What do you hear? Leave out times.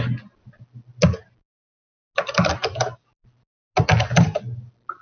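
Computer keyboard keys being typed in short bursts of a few keystrokes each.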